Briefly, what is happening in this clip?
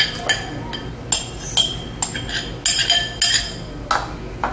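Light, irregular clinks and knocks of bowls and kitchen utensils, about a dozen of them, while minced mutton is put into the bowl of a Kenwood food processor.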